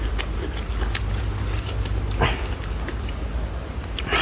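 A person eating with their hands: wet mouth clicks and smacks while chewing, then two short breathy sniffs, the second near the end.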